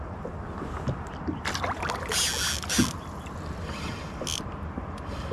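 A hooked catfish splashing and thrashing at the water's surface beside a kayak, loudest in a burst of splashing about one and a half to two and a half seconds in, over a steady low wash of wind and water.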